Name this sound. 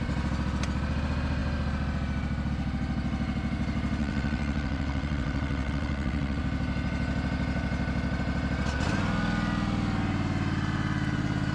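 lawn tractor engine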